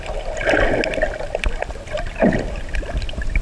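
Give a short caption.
Muffled water noise recorded underwater.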